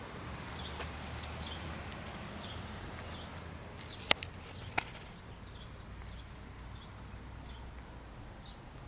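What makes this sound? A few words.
bird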